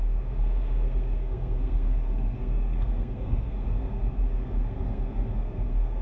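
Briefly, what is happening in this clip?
Steady low rumble of a car driving along a paved mountain road: engine, tyre and road noise at a constant level.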